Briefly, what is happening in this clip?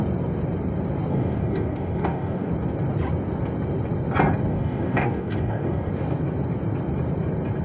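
Scattered sharp metallic clinks and knocks, about eight in all, as steel parts at a truck's front-axle steering knuckle are handled during a tie rod end replacement, over a steady low background rumble.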